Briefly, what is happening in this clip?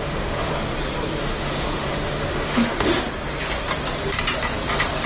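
Busy commercial kitchen: a steady mechanical drone with a low hum.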